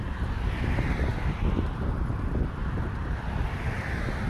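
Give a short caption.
Road traffic passing.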